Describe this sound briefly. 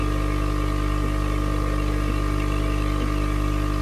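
Aquarium pump motor humming steadily: a low hum with a few fixed higher tones above it.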